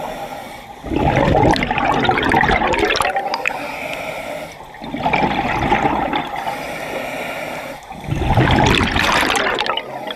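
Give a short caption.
Scuba diver breathing through a regulator underwater.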